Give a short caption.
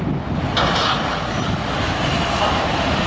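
Distant Liebherr scrap handlers working a ship: a dense, steady industrial din of machine engines and scrap metal.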